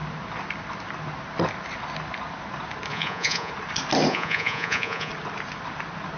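Small hard clicks of a screwdriver and plastic parts as a small plastic toy car is prised apart: a single sharp click about a second in, then a quick run of clicks near the middle, the loudest about halfway through.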